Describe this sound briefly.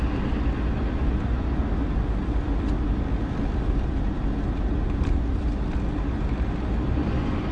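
Steady low road and engine rumble inside a car's cabin as it drives along at speed.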